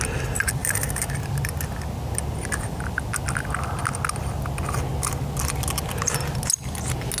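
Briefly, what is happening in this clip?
Small brass tube-style multi-tool being screwed together and handled, its metal parts making scattered light clicks and taps.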